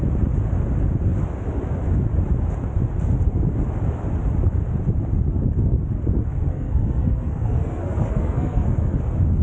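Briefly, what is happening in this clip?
Steady wind buffeting the microphone, a low rumbling noise, with small waves washing along the shoreline.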